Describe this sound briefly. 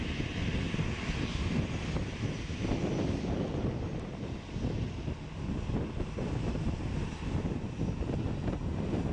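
Airbus A321 jet engines running at taxi power as the airliner rolls past: a steady rumble with a faint high whine over it.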